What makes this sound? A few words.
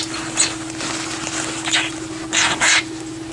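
cockatiel chick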